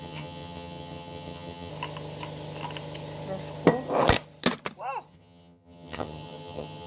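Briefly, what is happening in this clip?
Wooden pepper mill being twisted, peppercorns cracking in scattered small clicks over a steady background hum.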